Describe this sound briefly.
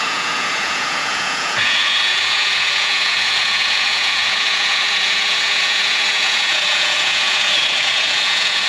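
Festool DF 500 Domino joiner running with its dust extraction, plunge-cutting a mortise.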